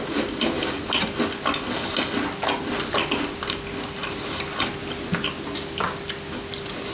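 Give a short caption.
A person chewing and biting gingerbread: soft irregular crunches and mouth clicks, with a few louder bites, over a faint steady hum.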